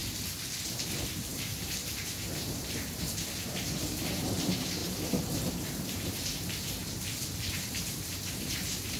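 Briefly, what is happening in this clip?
Steady rain hissing.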